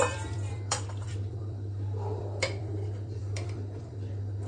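Steel ladle clinking against a steel kadhai and a small steel bowl as curry is ladled out: about five sharp clinks, the loudest about a quarter-second in, over a steady low hum.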